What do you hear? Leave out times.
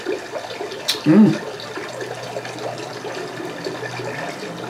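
Wet eating sounds from a seafood boil.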